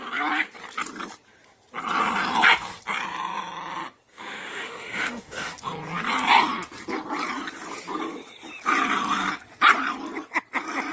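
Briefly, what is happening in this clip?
Cane Corso mother and puppy growling and yelping in a scuffle as she pins the puppy down to discipline it, in repeated bouts with short breaks.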